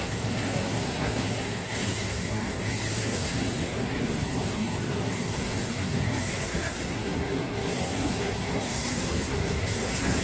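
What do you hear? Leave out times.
Freight train of autorack cars rolling past at close range: steady loud rumble and rattle of steel wheels on rail.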